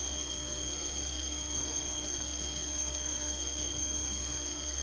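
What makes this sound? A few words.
CNC milling machine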